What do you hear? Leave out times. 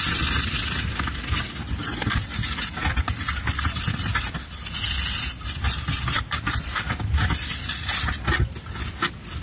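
Toothbrush scrubbing a Grey of Canada 6-inch offset adjustable spanner in a tin of liquid: faint, irregular scratchy bristle strokes with occasional sharp clicks.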